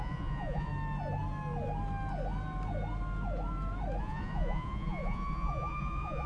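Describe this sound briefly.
Fire engine siren sounding while the engine is on a call.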